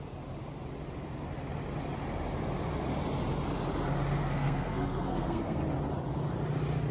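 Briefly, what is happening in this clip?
Road traffic heard from a moving vehicle: steady engine and road noise.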